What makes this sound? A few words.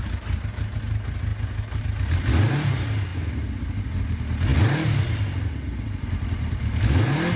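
motorcycle engine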